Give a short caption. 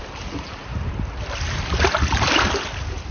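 Small waves lapping and washing against a rock ledge over pebbles at the lake's edge, with wind rumbling on the microphone.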